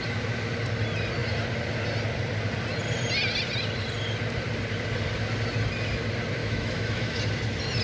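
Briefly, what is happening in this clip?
Gulls calling now and then.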